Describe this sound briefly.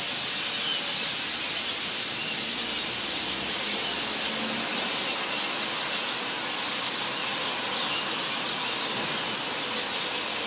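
Outdoor dusk ambience: a steady faint hiss filled with many small chirps of birds and insects.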